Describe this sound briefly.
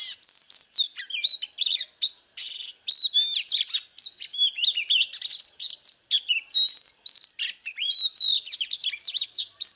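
Oriental magpie-robin singing: a long, continuous run of quick, varied whistled phrases and chirps, with brief pauses between phrases.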